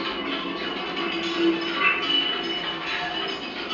Franz Kafka's Museum, Praha, Czechia - (93e BI) Excerpt from the exhibition
(in that spot on the map - this is what you hear).
Recorded with Soundman OKM + Zoom H2n